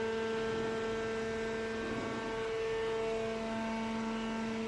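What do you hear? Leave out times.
Automatic waste-paper baler's hydraulic power unit, with its electric motor and pump running with a steady hum and whine.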